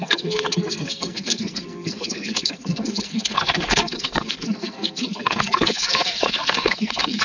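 Glass nail polish bottles clicking and knocking against each other and a wooden crate as they are sorted by hand. It is a quick, uneven run of sharp clicks that starts about two and a half seconds in.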